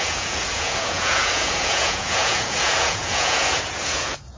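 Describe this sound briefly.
Garden hose pistol nozzle hissing as it sprays a fine mist of water onto a car's lower side panel and the pavement, rinsing off dried mud.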